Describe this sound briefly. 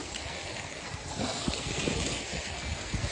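Wind buffeting the microphone in irregular low gusts, over a steady hiss of small waves lapping on a pebble shore.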